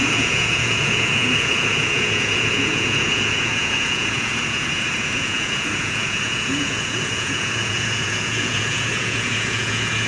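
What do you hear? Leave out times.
N scale model passenger train rolling past on its track: a steady metallic hiss of many small wheels on rail. It grows louder as the long string of cars runs close by.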